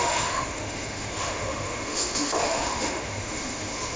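Soaked rice sizzling as it fries in hot mustard oil in a pot, with a spoon scraping and stirring through it a few times.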